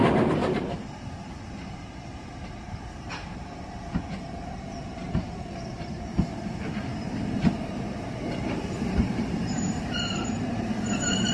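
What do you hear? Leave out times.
OO gauge model trains running on the layout: wheels and motors clatter and hum over the track.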